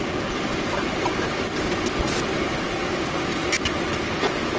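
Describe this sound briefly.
Kitchen work sounds: a few clicks of an egg being cracked and beaten in a steel bowl.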